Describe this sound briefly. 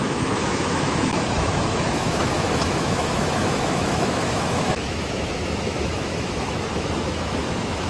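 Steady rush of a shallow mountain stream flowing over rocks and a small cascade.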